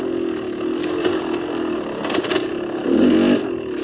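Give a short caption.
KTM dirt bike engine on the trail, opening and closing the throttle in repeated short bursts of revs.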